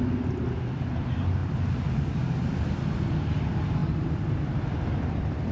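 Cars and an old pickup truck driving past with a steady low engine and exhaust rumble, and wind noise on the microphone.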